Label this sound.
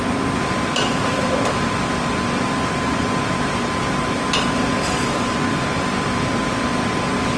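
kitchen ventilation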